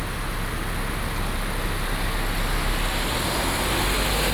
昶玖門市, Gushan Dist., Kaohsiung City - Late night street
Late night street, Traffic sound